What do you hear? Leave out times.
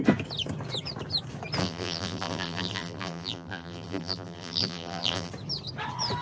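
Day-old chicks peeping continuously: many short, high, falling peeps overlapping.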